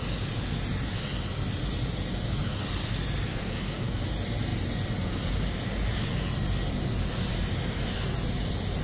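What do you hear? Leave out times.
Walcom Slim X Light 1.3 spray gun spraying paint with its fan opened fully: a steady, unbroken hiss of compressed air atomising the basecoat.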